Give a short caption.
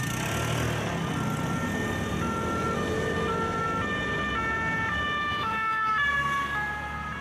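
French police two-tone siren alternating steadily between a high and a low pitch.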